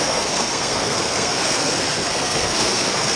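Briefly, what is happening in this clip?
Steady rushing wind noise over the microphone of a rider's camera on a moving motorcycle.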